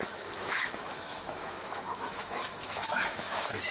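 A large dog eating a treat at close range: a few short, quiet smacking and licking mouth sounds.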